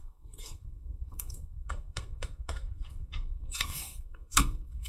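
Trading cards being flipped through and handled: a run of light clicks and snaps, a short rustle about four seconds in, and a sharper snap just after it.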